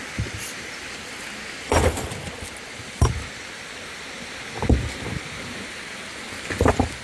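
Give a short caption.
Long-handled digging tool striking stony, rocky ground.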